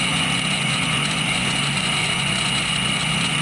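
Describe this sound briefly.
Tricopter's three motors and propellers running in flight, heard up close through the craft's own onboard camera.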